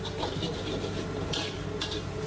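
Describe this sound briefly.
Rice being stir-fried in a wok: a metal wok spatula scrapes and clatters against the pan over sizzling, with many quick clicks from the tool on the steel. A steady low hum runs underneath.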